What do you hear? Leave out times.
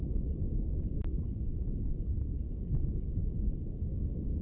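Muffled, steady low rumble of water recorded underwater, as heard through a camera's waterproof housing, with faint scattered clicks.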